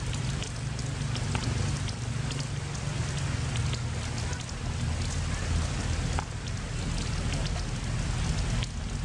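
Heavy rain falling: a steady hiss dotted with many sharp drop ticks, over a steady low rumble.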